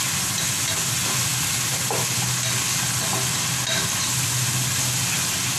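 Sliced onions sizzling in hot oil in a pot, stirred with a wooden spatula that knocks and scrapes against the pot now and then. A low steady hum runs underneath.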